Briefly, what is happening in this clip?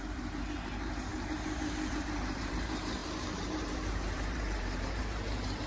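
Two coupled Sprinter diesel railcars at the platform, their engines running steadily.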